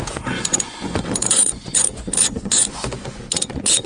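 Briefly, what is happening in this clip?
Ratchet wrench with a 13 mm socket clicking rapidly as it is worked back and forth to unscrew a bolt.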